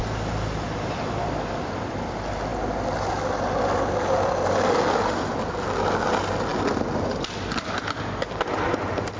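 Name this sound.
skateboard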